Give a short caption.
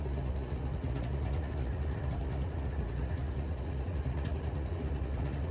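Diesel-electric freight locomotive idling, a steady low engine rumble.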